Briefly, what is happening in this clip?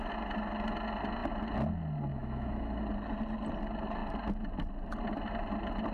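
50cc four-stroke motorized bicycle engine running as the bike rides over rough grass, with rushing noise and several knocks from the bumpy ground.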